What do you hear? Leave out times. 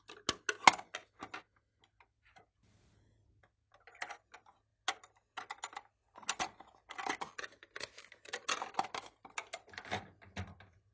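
Hands handling small plastic containers and packaging: scattered clicks and taps.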